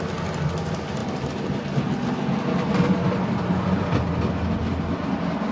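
N gauge model trains running on the track: a steady hum of wheels and motors with a quick patter of small clicks.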